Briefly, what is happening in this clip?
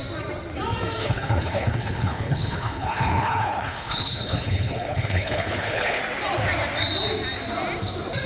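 Basketball dribbled on a gym floor in repeated bounces.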